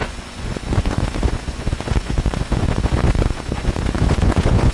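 Hiss and irregular crackle of an old optical film soundtrack, with no other sound standing out.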